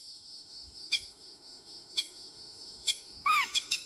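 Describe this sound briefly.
Bird calls.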